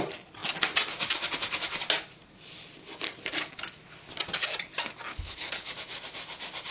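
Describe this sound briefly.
Latex balloons rubbed briskly against hair and a sweater to charge them with static so they cling.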